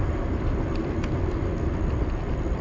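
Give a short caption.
Steady wind buffeting the microphone of a handlebar-mounted camera, mixed with tyre noise, as a bicycle rolls along a paved path.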